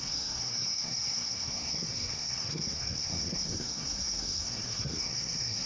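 Steady, high-pitched chorus of outdoor insects, one unbroken shrill band. From about two and a half seconds in, faint irregular low rumbles and knocks join it.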